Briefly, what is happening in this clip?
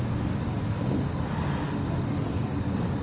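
Steady outdoor background noise.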